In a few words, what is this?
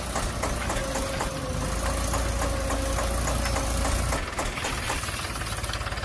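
tractor engine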